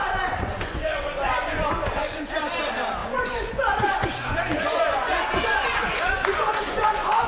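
Boxing crowd and ringside voices shouting over one another, with a run of sharp thuds and slaps from punches landing at close range in a clinch, thickest in the second half.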